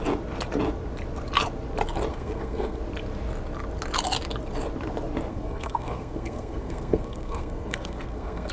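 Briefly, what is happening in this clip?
A person biting into and chewing a potato chip close to the microphone.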